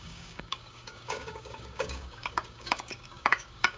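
Wooden spoon knocking and scraping against a glass bowl and a nonstick pot as sliced onion is pushed out of the bowl into the pot: a string of irregular sharp taps and knocks, the loudest right at the start.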